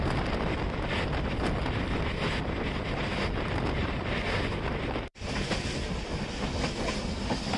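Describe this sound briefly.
Passenger train running at speed, heard from on board: a steady loud rumble of wheels on rails with many quick clicks over rail joints.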